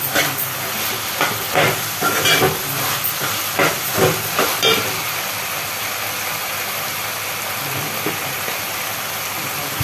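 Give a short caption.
Chopped bean pods and onions frying in an aluminium pot, a steel spatula scraping and clacking against the pot as they are stirred.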